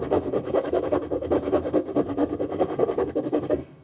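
Scratch-off coating of a paper instant lottery ticket scraped with a small yellow disc in quick back-and-forth rasping strokes. The coating comes off poorly. The scraping stops abruptly about three and a half seconds in.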